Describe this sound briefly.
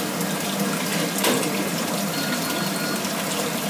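Water running and boiling in a large noodle-boiling pot under a noodle press: a steady rushing with a low steady hum underneath.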